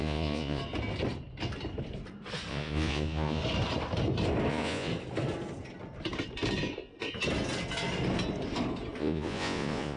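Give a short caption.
Scrap being handled and broken up: continuous clattering, with many irregular knocks and crashes.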